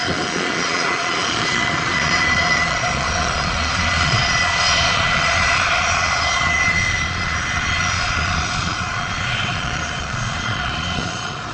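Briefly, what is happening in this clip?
Gulfstream G450 business jet taxiing at low thrust.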